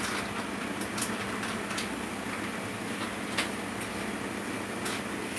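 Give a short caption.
Steady machine hum of kitchen equipment with scattered light clicks and knocks of handling.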